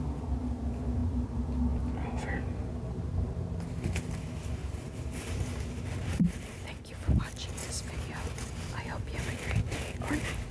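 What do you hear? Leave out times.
Soft close-up whispering mixed with the rubbing and rustling of a plush Beanie Baby being turned over in the hands.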